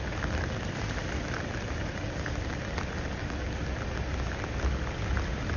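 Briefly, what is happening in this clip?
Steady rain falling, a continuous hiss, with a low rumble underneath.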